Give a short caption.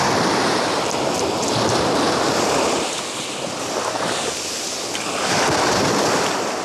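Sea surf breaking and washing up the beach, in two swells.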